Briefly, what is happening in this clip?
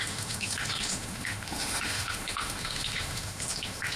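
Bread rolls deep-frying in hot oil, a steady sizzle with many irregular small crackles and pops.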